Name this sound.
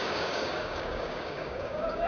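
football kick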